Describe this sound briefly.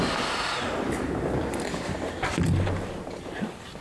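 Handling noise from a DJI Mavic Pro folding drone and its remote controller being picked up and shaken: a few scattered knocks and rattles over a steady low hiss.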